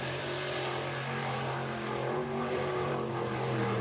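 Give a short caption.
Big-block Chevrolet V8 in a Jeep mud truck running hard through a mud pit, the engine note rising and falling as the revs climb and drop. A dense hiss runs under the engine.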